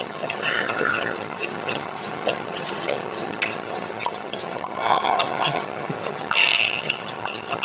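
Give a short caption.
Irregular metallic clicks and clinks of hand tools, a small socket ratchet and a wrench, working the nut on a car's rear sway bar link.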